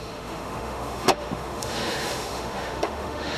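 Lamb sizzling on the hot grill grate inside the closed ceramic kamado dome: a steady hiss, with one sharp metallic click a little over a second in.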